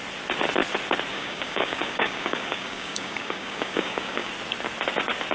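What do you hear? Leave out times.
Rain on an Instagram Live phone stream.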